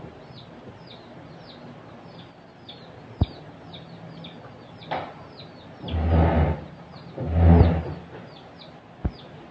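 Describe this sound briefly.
Kittens wrestling on a bedspread.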